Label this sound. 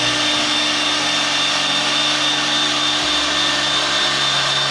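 CNC router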